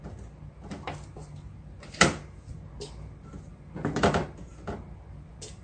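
Knocks and clicks of cucumber slices being added by hand to a glass drink dispenser of water: one sharp knock about two seconds in, then a quick cluster of knocks around three and a half seconds in, with a few fainter clicks between.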